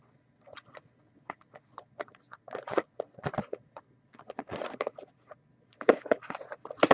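Two small cardboard boxes of hockey cards handled and turned over by hand: scattered clicks and taps with short bursts of rustling and scraping, busiest near the end.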